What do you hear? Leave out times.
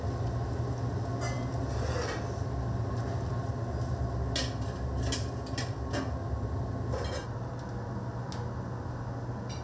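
Commercial kitchen noise: a steady low mechanical rumble, with scattered clinks and knocks of utensils and dishes.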